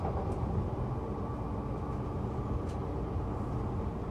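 Stockholm metro (tunnelbana) train running, heard from inside the car: a steady low rumble of wheels and motors on the track, with a few faint high clicks.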